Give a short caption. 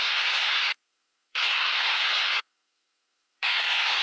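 Three bursts of hiss on the aircraft's radio and intercom audio.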